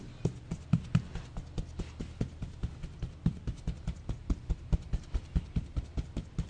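Rapid, rhythmic chopping on a wooden board, about four to five knocks a second, some strokes harder than others.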